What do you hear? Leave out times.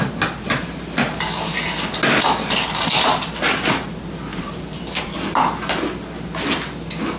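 Kitchen clatter: scattered clinks and knocks of a bowl, dishes and cutlery on a counter.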